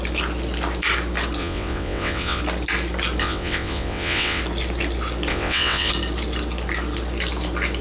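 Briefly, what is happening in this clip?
Close-up wet eating sounds: lip smacks and chewing, and fingers squelching through sauce-soaked chicken and seafood in a glass bowl. They come as irregular sharp wet clicks.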